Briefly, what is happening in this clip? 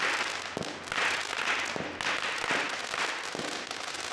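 WP634 Fireworks Fiesta multi-shot firework cake firing a long string of shots in quick succession, many of them trailing off in a fading hiss.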